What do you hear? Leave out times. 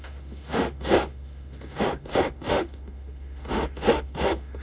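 A coconut half being scraped against the grating blade of a wooden coconut-grating stool, grating out the white flesh.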